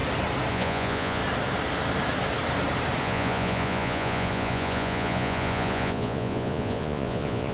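A river cruise boat's engine running steadily under way, a low drone with hiss from the water and air over it. The upper hiss thins out suddenly about six seconds in.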